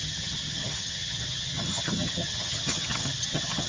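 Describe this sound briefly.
Steady, high-pitched drone of insects, with a few faint clicks and taps scattered through it.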